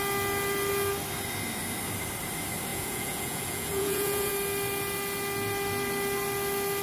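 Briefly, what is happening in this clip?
CNC router spindle cutting a plastic sheet: a steady high machine tone over the hiss of the cut.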